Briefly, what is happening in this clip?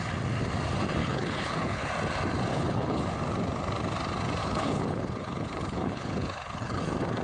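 Rescue helicopter's rotor and turbine noise, a steady loud drone.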